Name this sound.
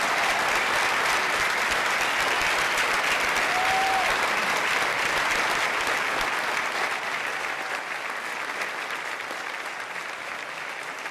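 applause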